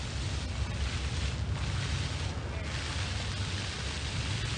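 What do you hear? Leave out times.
Wind buffeting the microphone: a steady, fluttering low rumble with hiss over it.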